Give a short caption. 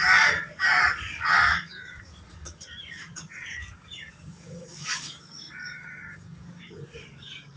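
Bird calling.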